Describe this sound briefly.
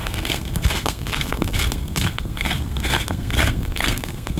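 Wood campfire crackling with frequent sharp pops, while a shovel blade scrapes and chops into the soil beside it, with a few heavier knocks.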